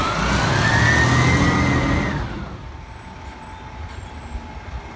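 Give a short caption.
Peterbilt 520 garbage truck's diesel engine revving to drive the automated arm's hydraulics.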